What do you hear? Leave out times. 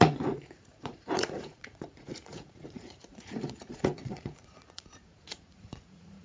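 Hands kneading, squeezing and stretching a large mass of slime made from clear slime mixed with foam and clay, giving irregular sharp pops, clicks and crackles.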